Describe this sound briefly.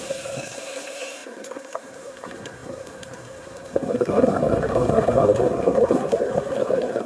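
Scuba diver breathing through a regulator.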